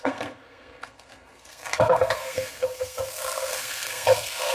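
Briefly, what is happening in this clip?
Frozen shrimp tipped from a plastic tray into a hot electric skillet.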